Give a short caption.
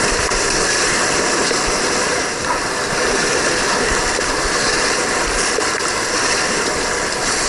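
Whitewater rapids rushing around a kayak on an artificial slalom channel.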